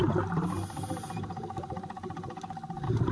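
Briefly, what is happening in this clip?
Scuba diver breathing through a regulator underwater: hissing inhalations alternating with long rumbles of exhaled bubbles.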